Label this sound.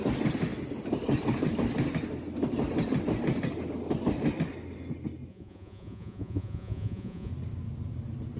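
train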